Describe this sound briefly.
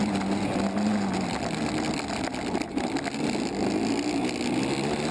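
Dirt bike engine running under way, its pitch rising and falling with the throttle.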